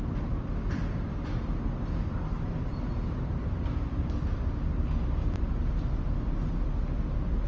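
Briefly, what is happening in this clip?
Steady low rumble of a vehicle's engine and running gear while under way.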